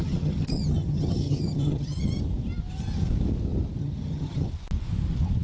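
Domestic white goose honking, a run of several wavering calls from about half a second in until nearly three and a half seconds in. Under it, a steady low rumble of wind on the microphone.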